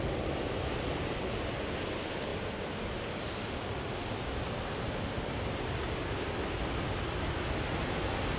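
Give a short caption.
Ocean surf washing steadily against the cliffs below, with wind buffeting the microphone in a low, uneven rumble.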